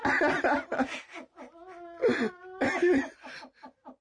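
A woman crying and sobbing, her voice breaking in uneven cries, with a falling wail about halfway through and then a quick run of short catching breaths that fade out near the end.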